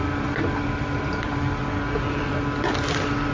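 Two short, high-pitched mewing cries right at the start, rising and falling in pitch, like a small animal's call. A few light clicks follow, and near the end a brief crinkle of plastic packaging being handled.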